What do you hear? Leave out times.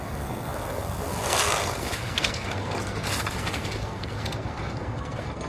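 Bicycle ridden past.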